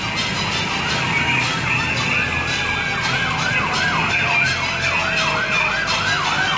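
Fire truck sirens approaching. A slow rising-and-falling wail changes to a fast yelp of about two sweeps a second, over the low rumble of traffic, with a louder pulsing burst near the end.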